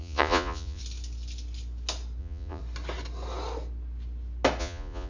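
Metal tongs clinking against a skillet and a serving bowl while stir-fried beef is dished up, with a few sharp knocks as the pan is moved: separate clinks about half a second, two seconds and nearly five seconds in.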